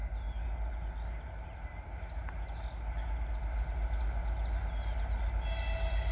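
2TE10MK diesel locomotive approaching from a distance with a steady low rumble. Most of the way through, its horn sounds one steady chord for nearly two seconds. Birds chirp briefly before it.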